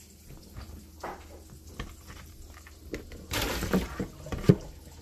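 Kitchen handling sounds at a stainless steel sink: scattered clicks and knocks of a plastic bowl being picked up and set down, a brief rushing noise about three and a half seconds in, and a couple of sharper knocks near the end.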